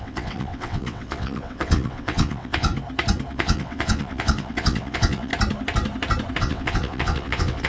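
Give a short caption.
1930s Lister JP1 (CS 9-1) single-cylinder water-cooled stationary diesel engine running steadily, its exhaust firing in an even, regular beat.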